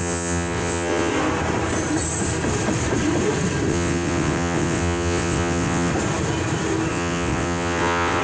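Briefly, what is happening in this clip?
Freight train of covered hopper cars rolling past close by: steady wheel-on-rail noise.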